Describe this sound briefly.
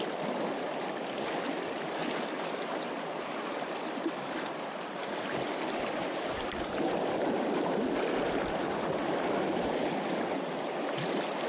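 Steady rush of a mountain trout river flowing over stones.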